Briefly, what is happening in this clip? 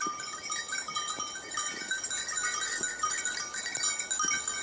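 A pack of beagles questing through woodland: hound voices over a steady high ringing like small bells, with scattered sharp cracks of twigs and footfalls.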